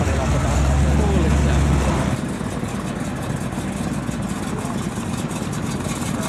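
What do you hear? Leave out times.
American muscle cars pulling away and driving past one after another, their engines revving and rumbling.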